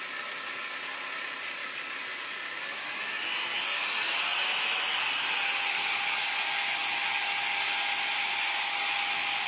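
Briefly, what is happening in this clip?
Parkside PTBM 710 A1 bench drill press running in first gear.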